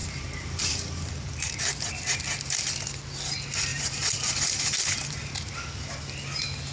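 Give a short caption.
Eels being cut on an upright boti blade: irregular scraping, clicks and soft knocks as the fish are pulled against the blade, with denser bursts of scraping now and then.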